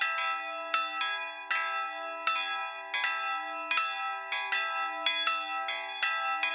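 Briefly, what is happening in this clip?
Two bronze church bells, cast in 1913 by Schilling & Söhne of Apolda and tuned to e'' and g-sharp'', swinging and ringing together.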